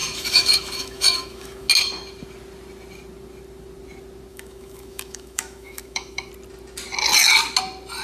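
A metal spoon clinking against a ceramic bowl of whisked eggs, with a sharp clink about two seconds in. Near the end the spoon scrapes along the bowl as the eggs are poured out.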